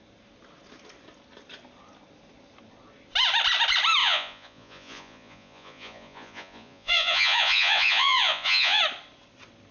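Rubber squeaky dog toy squeezed in two quick bursts of squeaks, a short one about three seconds in and a longer one about seven seconds in. Each squeak falls in pitch.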